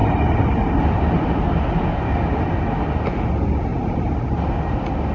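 Double-stack container freight train rolling along the track, a steady rumble of wheels on rails that fades away as the tail of the train draws off.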